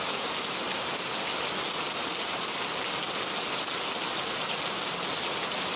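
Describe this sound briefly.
Steady rain, an even hiss of falling water with a few louder single drops now and then.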